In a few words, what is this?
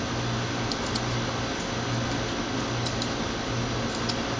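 computer mouse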